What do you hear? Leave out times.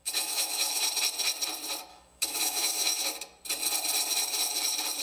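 Hand thread chaser cutting internal threads into an end-grain wooden insert turning slowly on a lathe.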